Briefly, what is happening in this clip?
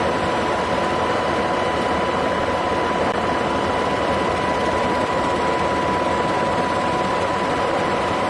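MH-60 Sea Hawk helicopter running at a hover: a loud, steady rushing drone with a constant high whine over it.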